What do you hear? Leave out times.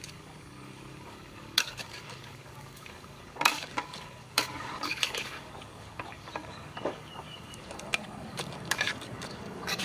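Metal spatula scraping and clinking against a wok, at irregular moments, as eel and greens are stir-fried.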